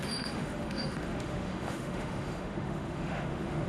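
Wind-driven millstones grinding wheat: a steady low rumble from the running stones and mill gearing, with a few light clicks and knocks in the first second.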